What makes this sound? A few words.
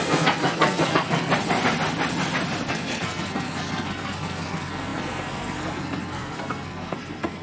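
steam locomotive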